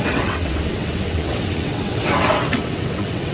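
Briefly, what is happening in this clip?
Sliced snake gourd being stirred in a metal pot with a spatula.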